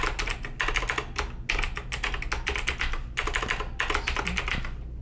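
Typing on a computer keyboard: quick runs of keystroke clicks for about five seconds, then a pause near the end.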